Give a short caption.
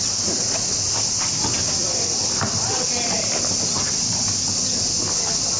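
A loud, steady chorus of insects runs high and unbroken over an outdoor basketball court. Beneath it come scattered sharp knocks of a basketball bouncing on asphalt and players' footsteps, with a few faint voices now and then.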